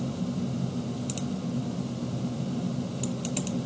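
Computer mouse clicking while a file dialog is navigated: a double click at the start, another about one and a half seconds in, then a quick run of about four clicks near the end, over a steady low hum.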